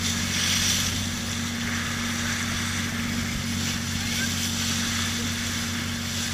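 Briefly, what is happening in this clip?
Boat engine running with a steady low drone, with water rushing along the hull.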